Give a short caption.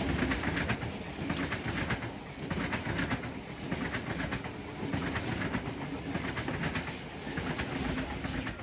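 Electric passenger or freight train passing close by, its wheels clacking over the rail joints.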